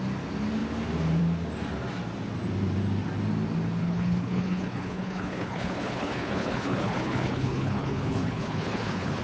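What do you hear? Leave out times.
Steady road-traffic rumble.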